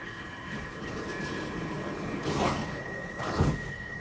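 Stockholm metro train running, heard from inside the car: a steady rumble under a sustained high-pitched squeal made of several tones, with two sharp knocks about two and a half and three and a half seconds in.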